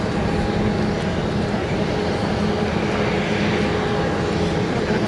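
Steady drone of an Airbus A380's four Rolls-Royce Trent 900 engines on landing approach, with a few held tones over an even rumble.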